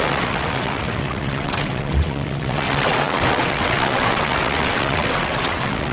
Tamsui River, New Taipei City - high tide
Sound tide, Small pier, Riparian is slowly rising tide, Air conditioning noise
Zoom H2n MS+XY
7 April 2016, 20:56